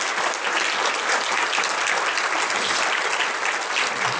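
Audience applauding steadily: many people clapping at once, the award recipients having just been called to stand.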